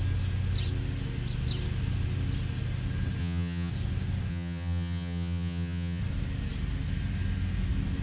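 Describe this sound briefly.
Steady low rumble with a hum running throughout.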